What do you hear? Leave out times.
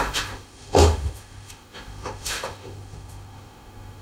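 Dough being divided with a plastic bench scraper on a wooden worktop and the pieces set on a kitchen scale: a few soft scrapes and taps.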